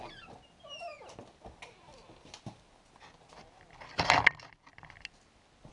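An animal whining in short high gliding cries, with a much louder cry about four seconds in and a few knocks at the start.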